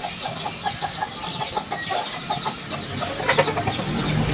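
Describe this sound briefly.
Chickens clucking on and off.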